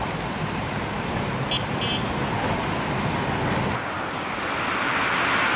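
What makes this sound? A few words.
traffic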